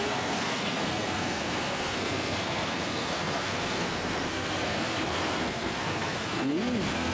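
Steady rush of water pouring from a pool's fountain spouts into a swimming pool.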